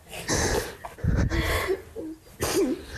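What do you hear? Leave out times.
A woman sobbing: repeated breathy, gasping bursts of crying, some with a short wavering cry in the voice.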